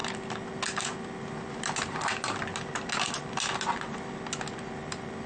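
Irregular light clicks and taps of clear acrylic case panels knocking together as they are handled and fitted around an Orange Pi 5 board, in small clusters.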